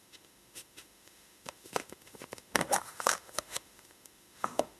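Hollow plastic toy egg being handled and pulled apart. Its plastic halves click and rattle, with a burst of louder clacks a little over two and a half seconds in and two more sharp clicks near the end.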